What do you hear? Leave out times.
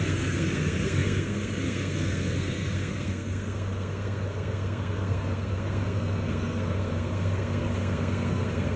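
Fendt 939 tractor's six-cylinder diesel engine running steadily under load while pulling a seed drill through the soil.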